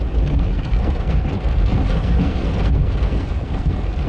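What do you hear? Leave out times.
Steady rain, under a heavy low rumble of road and traffic noise.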